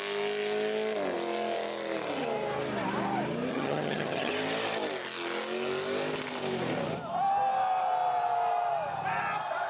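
Car engine revving hard, its pitch rising and falling again and again, over the noise of tires spinning and squealing on pavement as the car does donuts in its own tire smoke. About seven seconds in, the tire hiss drops away suddenly and the engine holds a steadier high note.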